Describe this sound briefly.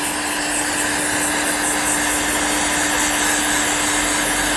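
Hot air rework station blowing steadily, a hiss of air over a steady fan hum.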